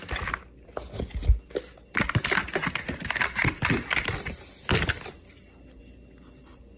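A deck of tarot cards being shuffled by hand: a quick, uneven run of card clicks and slaps that stops about four and a half seconds in.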